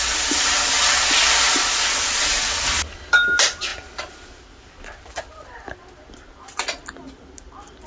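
Dosa batter sizzling on a hot pan, a steady hiss that cuts off suddenly a little over two and a half seconds in. Then a single ringing metallic clink and a few faint utensil clicks.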